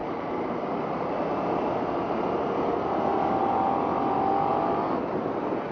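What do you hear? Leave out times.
Motorcycle ride heard through a helmet-camera microphone.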